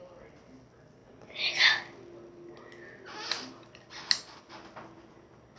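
A girl's soft whispering and breathy voice sounds, two short hissy bursts, with a sharp click about four seconds in.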